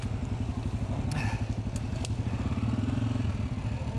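Dirt bike engine running steadily at low revs as the bike rolls slowly over a rough trail, swelling slightly near the end. A few sharp clicks and knocks come through from the bike over the ground.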